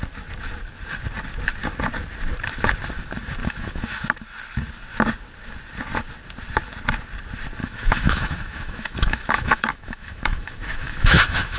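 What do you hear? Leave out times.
Handling noise from a GoPro worn by a moving dog.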